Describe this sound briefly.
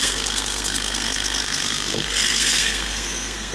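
High-torque metal-geared hobby servos of a robot arm whirring in short bursts as the arm moves slowly through a recorded sequence. A few sharp clicks.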